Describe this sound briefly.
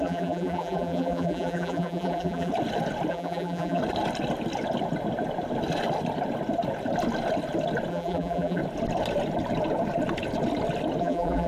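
Steady low rush of moving water in a trout tank, heard with the microphone underwater, with a few faint clicks.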